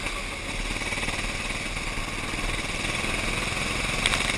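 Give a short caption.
Racing kart's engine running under throttle, heard from a camera mounted on the kart, with a hiss of spray off the wet track.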